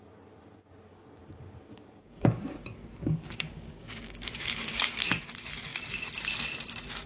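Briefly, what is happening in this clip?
A ceramic plate is set down on a table with a sharp knock.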